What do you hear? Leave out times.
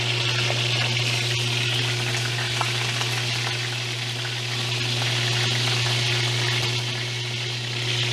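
Marinated chicken pieces sizzling as they fry in hot oil in a wok, the sizzle swelling and easing, with a few light clicks as tongs move the pieces. A steady low hum runs underneath.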